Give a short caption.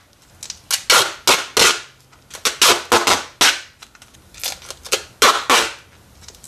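Orange duct tape being pulled off the roll in many short, loud rips, coming in quick bursts of two to four, as a styrofoam block is taped up.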